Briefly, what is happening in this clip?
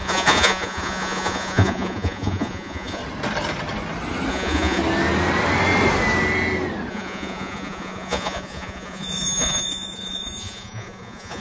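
Peterbilt 320 compressed-natural-gas automated side-loader garbage truck running, its engine rising and falling in pitch as the hydraulic arm works, with air-brake hiss and several sharp clunks as the arm grabs, lifts and dumps a plastic recycling cart.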